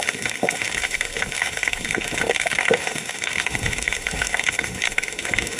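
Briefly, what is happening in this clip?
Underwater sound on a coral reef: a dense, steady crackle of tiny clicks over a hiss of water, the crackle typical of snapping shrimp.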